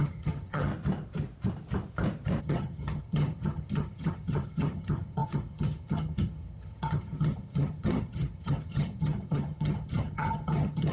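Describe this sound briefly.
Wooden pestle pounding boiled chillies and herbs into a paste in a clay mortar.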